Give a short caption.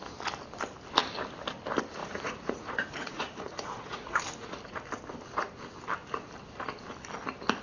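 Close-miked chewing of crispy fried food and sushi, with many sharp crunches in quick succession.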